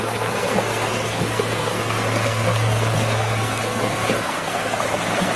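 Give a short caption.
Waterfall water rushing steadily.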